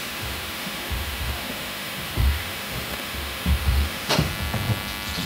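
Steady electrical mains hum with a buzz on the recording, broken by a few soft low thumps and one sharp click about four seconds in.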